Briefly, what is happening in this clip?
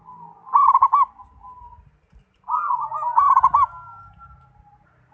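Zebra dove (perkutut) cooing.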